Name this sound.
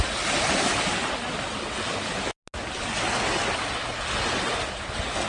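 sea waves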